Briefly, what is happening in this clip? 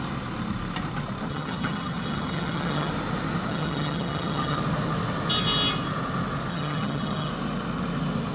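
JCB backhoe loader's diesel engine running as the machine pushes and levels loose soil with its front bucket.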